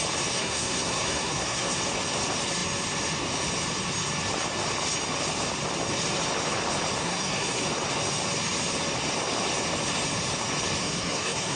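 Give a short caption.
Steady jet aircraft engine noise.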